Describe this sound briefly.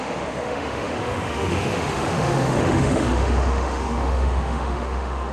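A motor vehicle passing on the road below.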